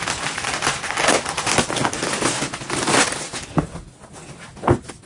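Clear plastic wrap crinkling and tearing as it is pulled off a flat-packed fabric storage ottoman, for about four seconds. After that it goes quieter, with two soft knocks.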